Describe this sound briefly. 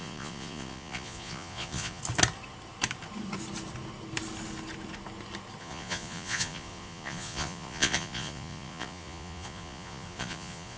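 Fingertips handling a laptop RAM module and pressing it into its memory slot: scattered small clicks and taps of the module's board against the slot and latches.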